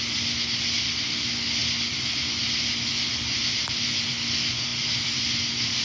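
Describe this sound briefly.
Night chorus of insects: a steady high, hissing drone.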